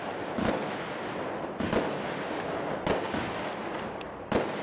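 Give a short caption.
Black Cat Ascension compound firework cake firing.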